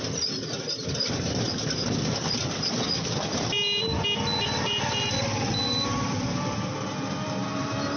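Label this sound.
road traffic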